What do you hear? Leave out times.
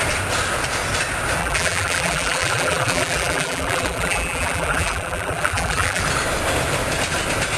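Double-stack intermodal freight train rolling past: the steady rumble and rattle of the well cars' wheels on the rails, with clickety-clack from the track.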